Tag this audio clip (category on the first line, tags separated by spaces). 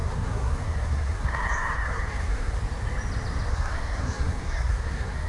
Soundscapes > Nature
alice-holt-forest field-recording meadow natural-soundscape nature phenological-recording raspberry-pi soundscape